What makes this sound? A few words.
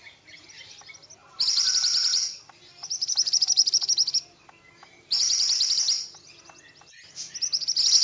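songbird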